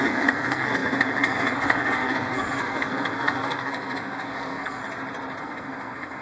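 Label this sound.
train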